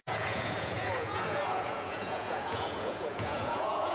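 Live game sound in a gymnasium: a basketball bouncing on the hardwood court amid crowd voices in a large echoing hall. The audio cuts out suddenly for a moment about a quarter second in.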